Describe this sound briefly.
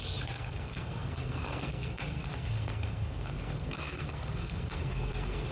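Clear plastic shrink-wrap crinkling as it is peeled off a Blu-ray box set.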